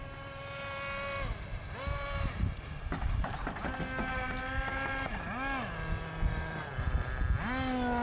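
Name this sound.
RC nitro engine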